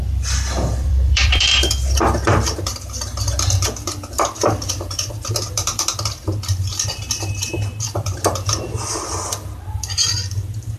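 Wire whisk stirring thick semolina-and-yogurt batter for rava idli in a glass bowl: a run of irregular small clicks and scrapes of metal against glass.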